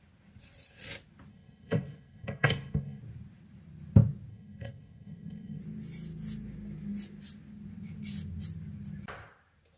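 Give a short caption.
A chef's knife cutting a carrot on a wooden cutting board: irregular sharp knocks of the blade hitting the board, some single and some in quick runs of several strokes.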